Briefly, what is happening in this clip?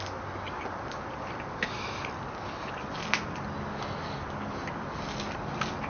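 A man biting into a taco and chewing the mouthful quietly, with a few small clicks over a steady background hiss.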